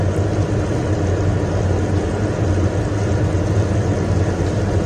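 Steady low hum with an even hiss, unchanging throughout, with no clear knocks or scrapes.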